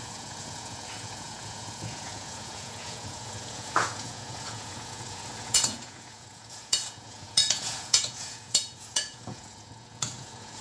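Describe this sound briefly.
Vegetables and meatballs simmering in water in a stainless steel pot on a gas burner: a steady hiss broken by an odd click.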